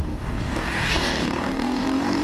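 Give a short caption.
Dirt bike engine revving up and backing off again and again as the bike is ridden around a motocross track, its pitch rising and falling with brief drops between pulls. Heard from a helmet-mounted camera with wind rushing on the microphone.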